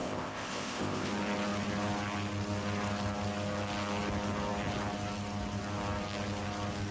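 Small twin-engine turboprop plane's propellers and engines running steadily, a loud, even propeller drone.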